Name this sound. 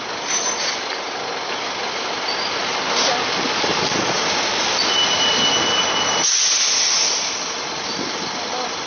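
road traffic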